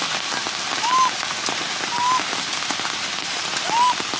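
Infant macaque crying, four short cries that each rise and fall in pitch, the distress calls of a frightened baby monkey. Steady heavy rain and scattered drips sound throughout.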